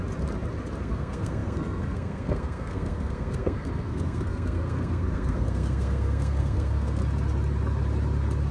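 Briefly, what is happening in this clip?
Vintage military vehicle driving on the road.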